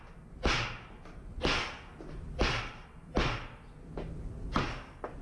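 A hammer drives an old chisel into a ribbed metal roofing panel to punch a hole for a vent pipe. There are four loud metallic strikes about a second apart, each with a short ring, then lighter, quicker taps near the end.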